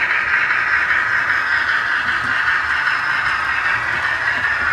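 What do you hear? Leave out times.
OO gauge model trains running on the layout: a steady whirring of their electric motors and wheels on the track, wavering slowly in pitch.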